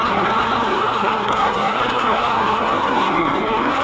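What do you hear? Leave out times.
Demolition derby cars' engines running and revving, several pitches sliding up and down over one another, loud throughout.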